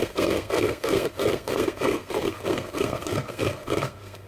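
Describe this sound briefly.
Fingertips scratching and rubbing a fluffy sponge microphone cover, right against the mic.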